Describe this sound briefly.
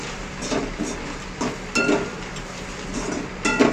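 A cooking utensil scraping and knocking against a metal kadai as sliced onions are stirred and fried, in quick irregular strokes over a low frying sizzle.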